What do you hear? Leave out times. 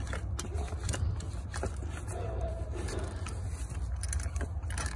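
Scattered metal clicks and clinks of hand tools as a Toyota cap-type oil filter wrench on an extension bar is worked onto the oil filter, with a low steady hum underneath.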